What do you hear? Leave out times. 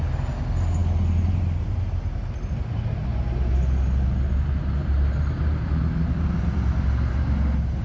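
Heavy Scania trucks hauling semi-trailers pull out and drive past at low speed, their diesel engines giving a steady deep rumble that swells as each one passes.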